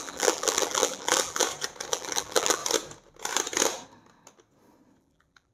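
YuXin Treasure Chest 3x3 puzzle cube having its plastic layers turned quickly by hand: a fast run of clicks and clacks that stops about four seconds in.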